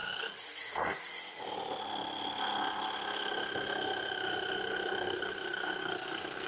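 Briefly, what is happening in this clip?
A few scattered clicks and knocks of handling.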